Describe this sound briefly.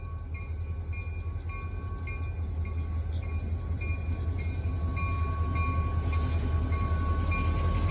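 EMD SD40-2 and GP15-1 diesel locomotives running with a steady low engine rumble.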